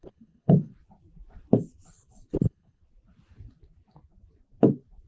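Three short, dull taps of a stylus on a touchscreen display as menu items are picked: about half a second in, a second later, and again about four and a half seconds in.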